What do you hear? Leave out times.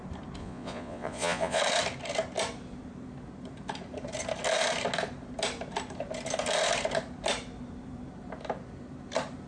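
Tiger hand-cranked pinwheel mechanical calculator doing a multiplication.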